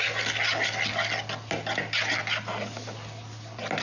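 Spoon stirring slime mixture in a plastic mixing bowl: repeated scraping and clicking of the spoon against the bowl's sides and bottom. It eases off about two and a half seconds in, then picks up again with a run of clicks near the end.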